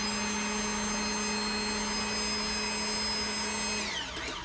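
Hydraulic shop press's pump motor spinning up, running steadily with a high whine and a lower hum while the ram pushes down on a seal, then winding down near the end.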